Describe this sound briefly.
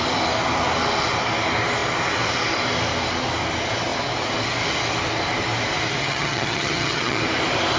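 ATR 72-500 turboprop engines running at idle with propellers turning while the airliner is pushed back by a tug.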